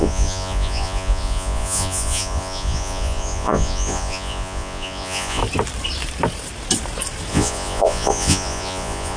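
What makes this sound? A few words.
frying pan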